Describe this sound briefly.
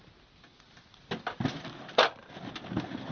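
Split firewood logs being pushed by hand into the firebox of a small steel wood stove: irregular knocks and clunks of wood against wood and metal.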